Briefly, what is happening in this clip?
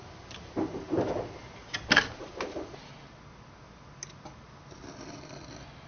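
Edge of Pueblo leather being sanded by hand on a sandpaper-wrapped sanding stick: a run of short rasping strokes.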